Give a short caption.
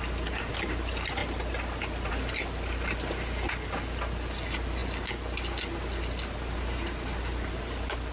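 Close-miked chewing of a mouthful of burger: small wet mouth clicks and smacks at irregular intervals, over a steady low hum.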